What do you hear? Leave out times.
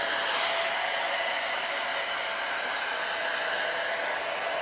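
Handheld hair dryer running with a steady whir and a constant tone.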